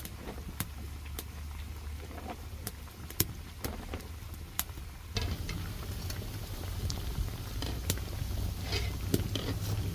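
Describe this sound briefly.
Hot oil sizzling around round patties deep-frying in a wide metal pan over a wood fire, with frequent sharp pops and crackles and a low rumble underneath.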